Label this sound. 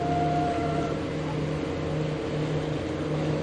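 boat engine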